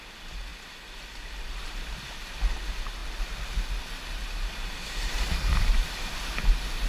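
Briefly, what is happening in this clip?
Whitewater river rapids rushing and splashing around a kayak, with wind buffeting the microphone as a low rumble.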